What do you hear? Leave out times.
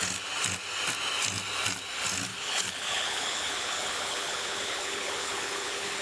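Vacuum cleaner running with its hose nozzle held against a cat's face and fur.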